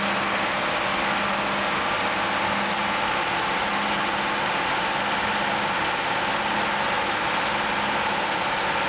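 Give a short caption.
Bus engine running at a steady pace with constant road and wind noise, heard from inside the bus cab.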